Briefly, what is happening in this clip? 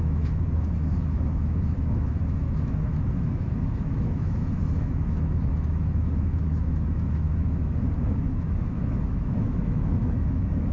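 Steady low rumble of a Puyuma tilting electric multiple-unit train running along the line, with a constant low hum under it, heard on board.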